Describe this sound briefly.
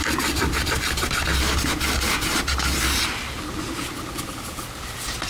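Cloth buffing dried polish off a plastic model car body in quick rubbing strokes.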